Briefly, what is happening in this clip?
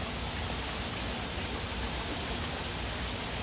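Hurricane rain and wind: a steady, even hiss, with a low, uneven rumble of wind on the microphone underneath.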